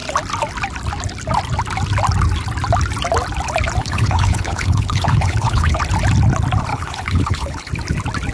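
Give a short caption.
Shallow stream running over rounded stones: a steady trickling, splashing flow of water.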